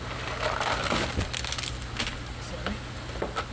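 Crackling, scraping and irregular sharp clicks of a yellow plastic tray being handled and set down on gravel beneath a bead filter's drain fitting, over a steady low hum.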